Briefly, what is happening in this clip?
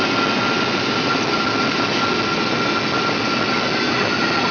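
Steady cabin noise of a jet airliner heard from a window seat over the wing while flying the approach to land: engine and rushing air, with a thin steady whine.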